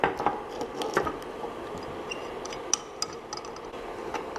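Handling noise at a Creality LD-002R resin 3D printer: a few light clicks and taps as hands work at the machine peeling off its protective sticker, over a steady background hum.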